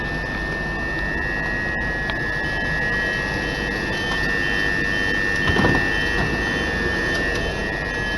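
Electric multiple-unit passenger train standing at the platform, its onboard equipment giving off a steady high-pitched whine over a low hum. A faint repeated beeping comes in for a few seconds midway, and there is a brief louder sound about six seconds in.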